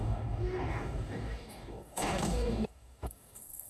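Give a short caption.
Water poured from a plastic jug into a stainless steel saucepan, coming in uneven spells with a couple of louder splashes.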